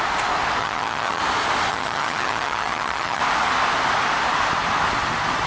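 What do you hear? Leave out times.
City street traffic: cars driving past in a steady stream of tyre and engine noise.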